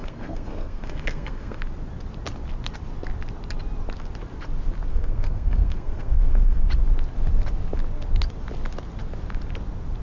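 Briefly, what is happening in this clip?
Open-air park ambience.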